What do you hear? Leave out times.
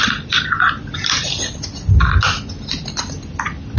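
Small plastic clicks, ticks and rubbing as a TV remote control's plastic battery cover is slid back into place over the batteries.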